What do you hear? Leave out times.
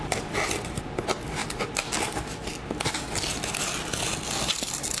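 Knife blade slitting the packing tape on a cardboard box: irregular scraping and crackling of the blade through tape and cardboard, with rustling of the box as it is handled.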